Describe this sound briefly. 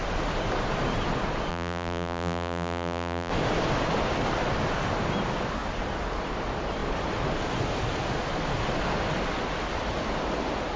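Ocean surf.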